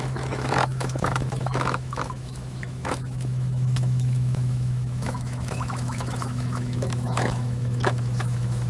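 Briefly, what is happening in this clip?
Water trickling and pouring off a raised bamboo-framed khora lift net.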